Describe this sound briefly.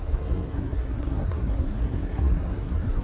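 Car on the move: a steady low rumble of engine and road noise, with a faint steady hum over it.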